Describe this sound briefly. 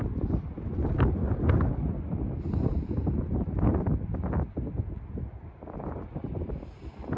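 Wind buffeting the microphone in uneven low rumbling gusts.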